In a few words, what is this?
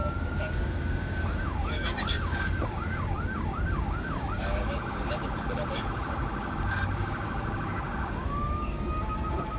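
siren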